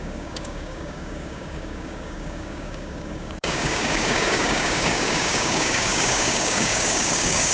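An engine idling low and steady for about four seconds, then an abrupt cut to a louder, steady rushing noise with a high hiss that grows stronger near the end.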